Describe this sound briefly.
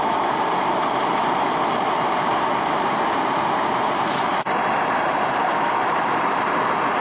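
Bernz-O-Matic air/propane hand torch firing into a small pipe furnace.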